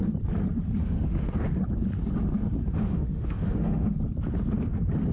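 Wind buffeting the microphone in a steady heavy rumble, with irregular splashes and slaps of water against the hull of a small sailing dinghy under way.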